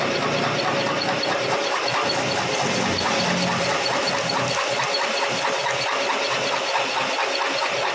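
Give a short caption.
Milling machine drilling a hole through a steel hammer head with a large drill bit, about 1 inch. A steady hum runs throughout.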